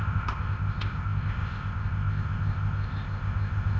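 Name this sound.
mechanical hum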